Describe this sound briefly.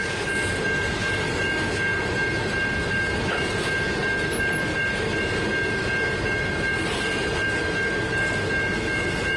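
Grain hopper wagons rolling past over the rails: a steady rumble with the clatter of wheels and occasional clunks. A steady high ringing runs throughout, the level-crossing bell sounding while the lights flash.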